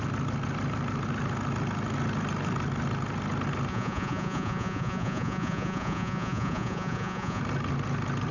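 Small outboard motor running steadily at low speed, a constant even drone.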